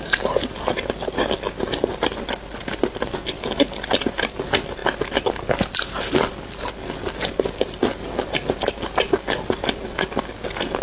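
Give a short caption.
Close-up chewing and crunching of fried chicken, with many sharp, irregular crunches from the crisp coating between softer chewing.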